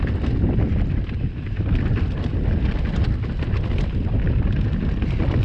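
Mountain bike riding downhill over a rocky, grassy trail: steady wind buffeting the microphone, with the tyres rolling over stones and the bike rattling in many small clicks and knocks.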